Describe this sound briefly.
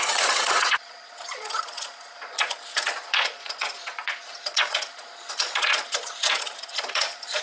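Foosball game: irregular sharp clacks and knocks as the ball is struck by the plastic players and hits the table.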